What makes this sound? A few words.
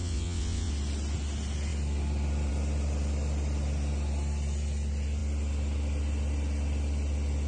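diesel engine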